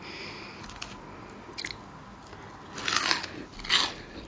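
Close-miked eating: a person chewing crunchy food, with two louder crunchy bites about three and four seconds in.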